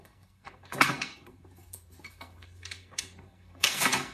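A two-part mold being pried open off a cured carbon fiber tube: a sharp crack with a brief ring about a second in, then a louder, longer crack near the end as the top half comes loose.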